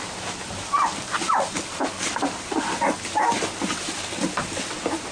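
Twelve-day-old Samoyed puppies whimpering and squeaking: a string of short, high, falling cries starting about a second in, with soft rustling as they crawl on the bedding.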